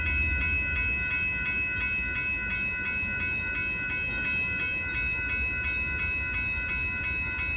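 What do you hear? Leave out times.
Grade-crossing warning bell ringing steadily with an even, repeating strike while a Union Pacific limestone freight train rumbles through the crossing.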